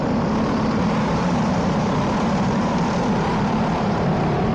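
A pack of racing dirt-track go-karts at full throttle, their small engines running together, loud and steady.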